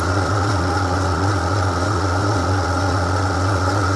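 Steady low electric-motor hum with a few faint steady tones above it, unchanging throughout.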